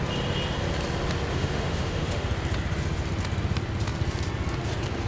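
Steady low rumble of road traffic and vehicle engines, with scattered light clicks.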